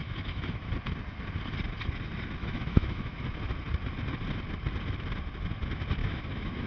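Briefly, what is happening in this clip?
Road and wind noise from a moving vehicle, with a steady rumble of driving.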